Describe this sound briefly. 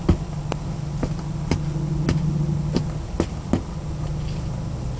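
Bates Enforcer boots stomping on and crushing an onion: about eight sharp knocks at uneven intervals.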